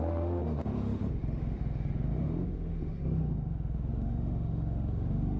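Benelli TNT 300 parallel-twin motorcycle engine running at low road speed under light throttle, a steady engine note.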